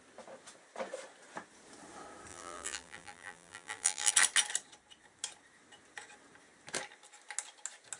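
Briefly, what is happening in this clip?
Small metal parts clinking and rattling as a metal cam holder is fitted by hand over the camshaft caps of a Honda XL1000 Varadero V-twin's cylinder head.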